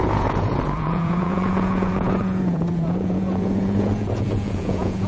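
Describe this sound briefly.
Honda S2000's four-cylinder engine heard from inside the open-top cabin on track, with wind noise over the microphone.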